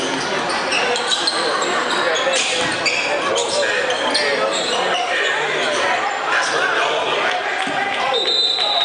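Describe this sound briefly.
Basketball game sounds in a gymnasium: a ball bouncing on the hardwood court and players' feet over steady crowd chatter.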